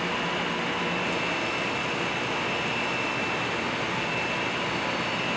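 Steady machinery noise of pool-room equipment (pumps, filters and air handling), with a faint high whine running through it.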